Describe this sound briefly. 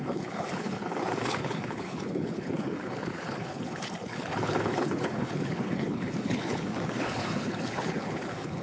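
Steady rumbling noise of a boat under way at sea, with wind on the microphone.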